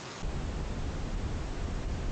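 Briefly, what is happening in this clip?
Three sharp clicks at a computer, each a quick pair of strokes.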